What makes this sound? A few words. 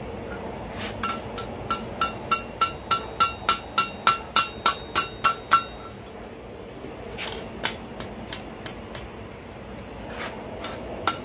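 hammer and anvil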